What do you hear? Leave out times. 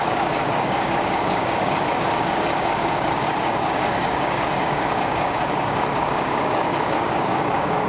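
Heavy truck engine idling steadily.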